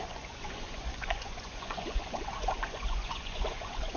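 Shallow creek trickling and gurgling over rocks, a faint flow broken by many small bubbling pops, over a steady high-pitched hiss.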